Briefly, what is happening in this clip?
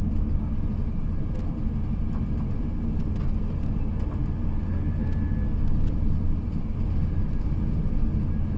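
Steady low rumble inside an InterCity 225 passenger coach running at speed on an electrified main line, the sound of its wheels on the rails.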